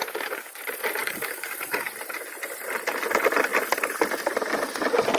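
Large plastic toy dump truck pushed along a bumpy dirt path, its plastic wheels and body giving a continuous clatter of small clicks and rattles.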